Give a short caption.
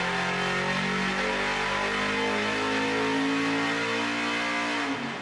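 Small-block Chevy 383 stroker V8 with a solid roller cam making a full-throttle dyno pull: its revs climb to near 5,800 rpm and hold there.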